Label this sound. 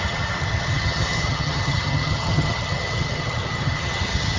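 jet engine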